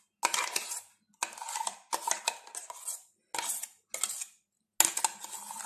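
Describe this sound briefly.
Metal spoon scraping the inside of a steel mixer-grinder jar in a dozen or so short strokes, some with a faint metallic ring, as a thick blended mixture is scraped out into a bowl.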